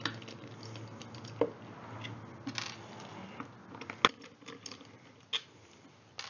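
Precision screwdriver with a T10 security Torx bit turning screws out of a plastic battery case: faint, scattered small clicks and ticks, with one sharper click a little past the middle.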